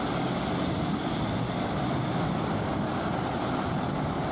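Steady rushing noise of motorcade vehicles driving past, engine and tyre noise mixed with wind on the microphone.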